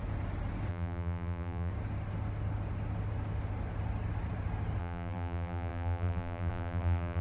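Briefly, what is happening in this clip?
Class 47 diesel-electric locomotive with its Sulzer twelve-cylinder engine running as it pulls away with a train.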